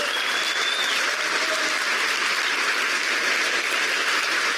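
Large conference audience applauding steadily.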